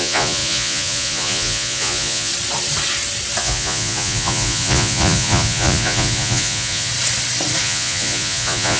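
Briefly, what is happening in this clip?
Sliced sweet peppers and onions sizzling in oil in a stainless steel skillet, stirred with a wooden spoon that clicks and scrapes against the pan.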